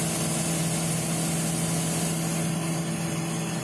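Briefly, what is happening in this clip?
Light aircraft's engine and propeller droning steadily, heard inside the cockpit.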